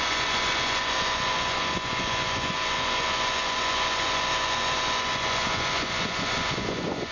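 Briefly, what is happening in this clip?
Coleman (UPG) heat pump outdoor unit running in heat mode: a steady hum of the compressor and fan with several constant tones.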